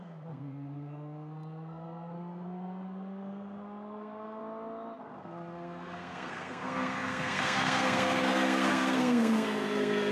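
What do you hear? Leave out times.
Classic race cars at full speed on a banked oval. One car accelerates away through the gears, its engine note climbing.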